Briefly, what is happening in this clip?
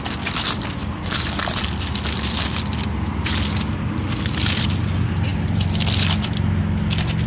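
Aluminium foil crinkling and rustling in irregular bursts as it is peeled open and handled.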